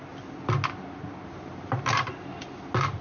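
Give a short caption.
Scattered knocks and taps of a wooden rolling pin on a round rolling board as small discs of dough are rolled out.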